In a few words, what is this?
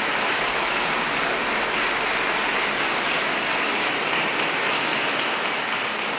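applause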